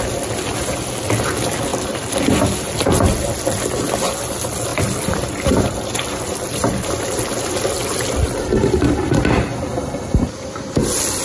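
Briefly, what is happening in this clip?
Mutton curry simmering in a pan, a steady wet bubbling.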